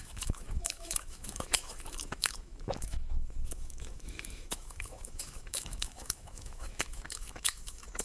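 Mouth-close chewing and biting of a soft baked bread roll topped with meat floss, full of quick wet clicks and light crackles, a little louder and denser about two and a half seconds in.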